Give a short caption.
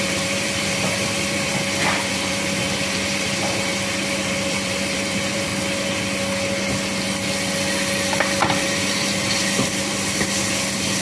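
A steady machine hum.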